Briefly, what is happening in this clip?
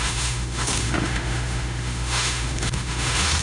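Rubber-gloved hands squeezing and wringing soap- and paste-soaked kitchen sponges, giving wet crackly squelches of foam.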